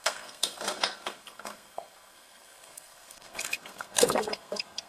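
Light clicks and scrapes of utensils against a stainless steel pot, a short pause, then a busier clatter with the loudest knock about four seconds in.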